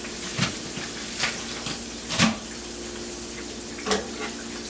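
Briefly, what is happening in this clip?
Food frying in a pan.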